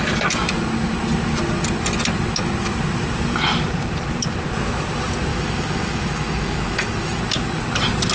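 Scattered light metal clicks and clinks as a lock washer and inner tie rod on a Toyota Camry's steering rack are handled by hand, a few clustered near the end, over a faint steady low hum.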